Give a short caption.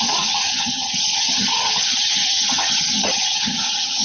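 Potato and green chilli pieces sizzling in hot oil in a metal kadai, a steady hiss. A few sharp clicks of a utensil against the pan are heard now and then.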